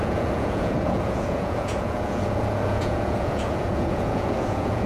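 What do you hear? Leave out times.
Kintetsu 5800-series electric train running along the track: a steady rumble of wheels and running gear, with faint clicks now and then.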